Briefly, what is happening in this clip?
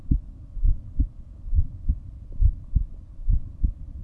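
A person's heartbeat recorded close up: a steady run of low, dull thumps, beat after beat.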